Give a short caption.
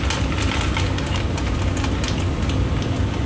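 Fried rice vermicelli sizzling in a wok on the hob: a steady hiss with scattered small crackles and pops.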